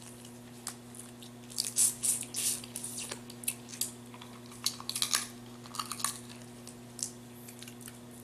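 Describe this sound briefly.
Boiled crawfish being peeled and eaten up close.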